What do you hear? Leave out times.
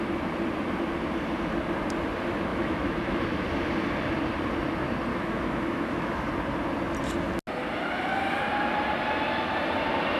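Cathay Pacific Airbus A330 jet airliner at takeoff power, a loud steady jet roar.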